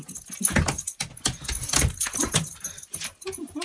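Soft-coated wheaten terrier moving about on a wooden floor over a pile of socks: irregular scuffs and taps of paws and claws with a metallic jingling, and a few short low whines near the end.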